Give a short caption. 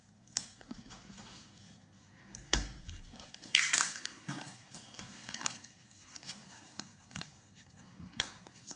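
Blu-ray cases and their plastic shrink-wrap being handled: intermittent crinkling and rustling with scattered clicks and knocks.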